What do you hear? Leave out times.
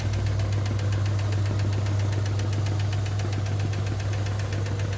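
Chevrolet Vectra four-cylinder engine idling steadily with a rapid ticking from the valvetrain: hydraulic lifters (tappets) whose oil drained down while the car stood parked for four days.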